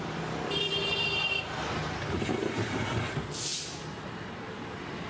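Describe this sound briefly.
Road traffic running steadily.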